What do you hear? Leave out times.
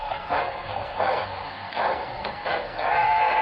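Sound of an HO-scale model steam locomotive.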